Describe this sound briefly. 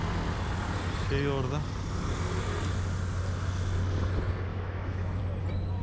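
A steady low engine drone.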